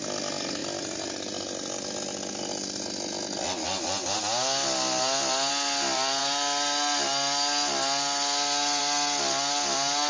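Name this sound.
chainsaw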